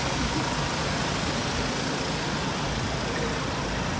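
Busy city-street traffic: a steady rumble of engines and tyres from passing vehicles.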